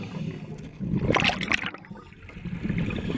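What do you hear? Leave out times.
Underwater sound of a scuba diver's regulator breathing.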